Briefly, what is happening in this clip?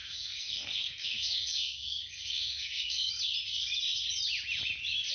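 Many small birds chirping at once in a dense, continuous chorus of quick rising and falling calls, over a low steady rumble.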